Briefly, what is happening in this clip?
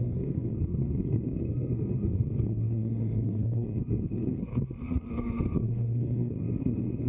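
DJI F550 hexacopter's six electric motors and propellers buzzing, heard close up from on board, with a low steady hum that drops out and returns several times as the craft manoeuvres. Wind rumbles heavily on the microphone throughout.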